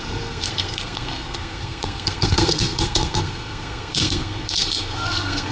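Quick light clicks and taps of a plastic grinder jar and the herbs in it being handled, coming in two clusters about two and a half and four and a half seconds in. The grinder motor is not running.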